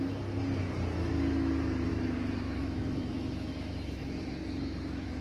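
A motor vehicle's engine running with a steady low drone, with road noise around it.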